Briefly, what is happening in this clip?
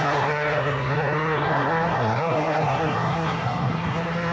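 Alfa Romeo 155 V6 TI DTM race car's V6 engine at full throttle on track.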